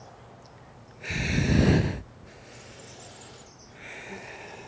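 A woman's audible breathing through cat-cow: a strong out-breath about one and a half seconds in, then a softer breath near the end.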